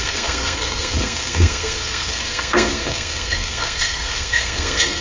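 Fried cabbage with onion and bacon sizzling in oil and butter in a frying pan, stirred with a wooden spoon, which knocks against the pan a few times.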